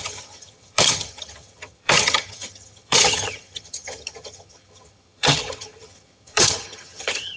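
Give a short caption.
Dry wooden branches cracking and snapping as they are broken by hand.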